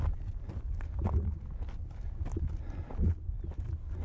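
Footsteps on a rocky, gravelly trail: a run of short, uneven scuffs and knocks, over a steady low rumble.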